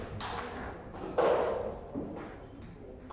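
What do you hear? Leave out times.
Table tennis ball being struck by rubber bats and bouncing on the table during a doubles rally: a string of short, sharp clicks at an uneven pace.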